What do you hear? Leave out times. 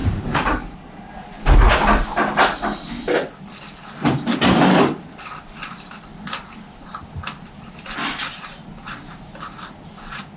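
Hands working on a Woom 2 children's bike wheel and its freewheel hub at a workbench.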